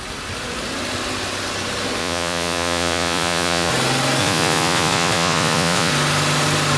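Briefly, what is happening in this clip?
Subaru Forester 2.0X's 2.0-litre flat-four boxer engine running.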